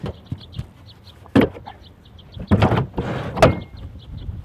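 Knocks and clanks of an IBC container's steel lattice cage and plastic tank being handled on a trailer: a few separate bangs with a short rattle in the middle and a sharp metal clank a little after three and a half seconds in.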